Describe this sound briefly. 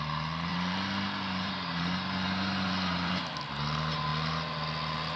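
Kubota tractor's diesel engine working under load as the tractor pushes over brush and small trees. The engine pitch sags and recovers again and again, with a high whine over it.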